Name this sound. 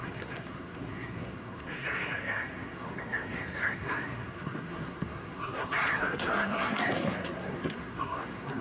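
shouting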